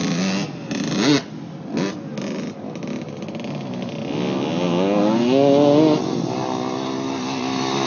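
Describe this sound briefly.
Small dirt-bike engines running and revving as riders lap a dirt track.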